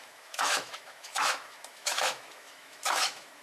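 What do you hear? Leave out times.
Chef's knife chopping tomato on a bamboo cutting board.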